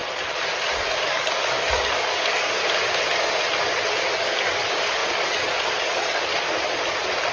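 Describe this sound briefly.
A long Lego 60197 passenger train with many wagons running along plastic track.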